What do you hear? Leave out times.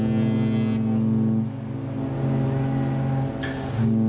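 Cruise ship's horn sounding long, deep blasts.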